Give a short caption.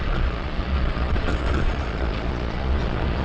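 Wind rushing over the microphone of a camera on a moving gravel bike, a steady noise heaviest in the low end.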